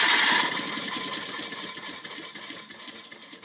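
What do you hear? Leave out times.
Antique E.H. Wachs upright steam engine running.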